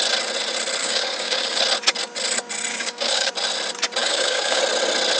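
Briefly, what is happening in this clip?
A strip of sandpaper pulled back and forth, shoeshine-style, over a carved spalted-wood crankbait body held in a vise.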